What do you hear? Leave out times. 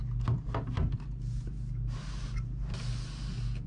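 A Corsair SF450 power supply being fitted by hand into a Dan A4 metal PC case: scattered clicks, knocks and rubbing of the metal parts and cables.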